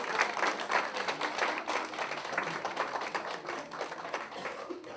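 A seated audience applauding, a dense patter of many hands clapping that dies away near the end.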